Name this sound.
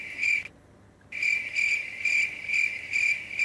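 cricket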